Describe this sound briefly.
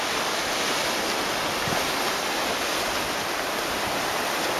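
Ocean surf washing steadily among the rocks of a rocky shoreline, an even, unbroken wash. A few faint low bumps of wind on the microphone.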